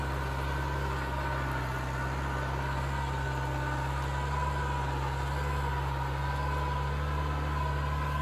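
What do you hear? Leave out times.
New Holland TD90D tractor's diesel engine running under load while pulling a mouldboard plough through the soil, with a steady high whine above the engine note.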